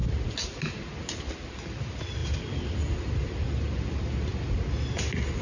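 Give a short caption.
A few sharp clicks over a steady low outdoor rumble.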